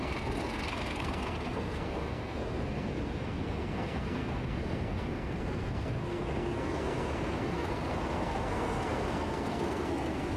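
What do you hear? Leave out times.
Test train hauled by two Class 37 diesel locomotives passing at speed.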